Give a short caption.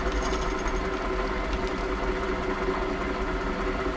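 WM210V variable-speed bench lathe running steadily, its motor and drive giving a constant mechanical hum with a few steady tones.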